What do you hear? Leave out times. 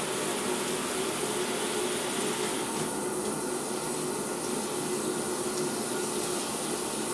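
Steady rush of water running into a bathtub.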